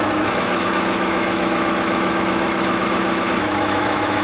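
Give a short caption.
Diesel engine of heavy construction machinery running. It is faint with a few knocks for the first part.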